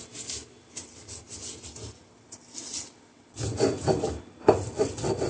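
A stone roller is rubbed back and forth on a sil batta grinding slab, crushing tomato, onion and coriander into chutney in rhythmic scraping strokes, about two to three a second. The strokes grow louder and fuller after about three and a half seconds, with one sharp knock of stone on stone.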